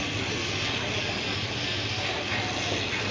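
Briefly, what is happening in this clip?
Dockyard work sounds: a steady background noise.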